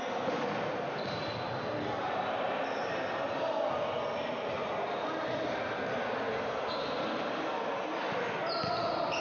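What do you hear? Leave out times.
Basketballs bouncing on a hardwood gym floor amid the bustle of a live game, echoing around a large indoor hall.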